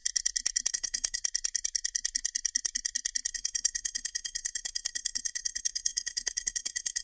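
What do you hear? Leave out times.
Heuer-Leonidas Trackmaster 8042 and 8047 mechanical stopwatches running together: a rapid, even ticking from their escapements.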